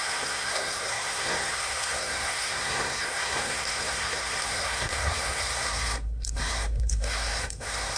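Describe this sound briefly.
Small Lego electric motor whirring as it spins the toy boat's side wheels through plastic gears, with wavering gear whine and scattered clicks.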